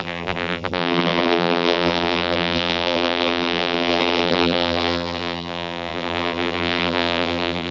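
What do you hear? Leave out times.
A loud rushing roar with no distinct tone, in a film soundtrack.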